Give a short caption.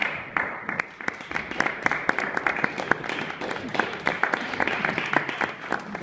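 Audience applauding.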